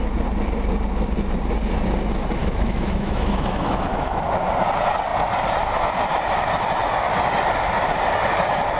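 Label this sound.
steam train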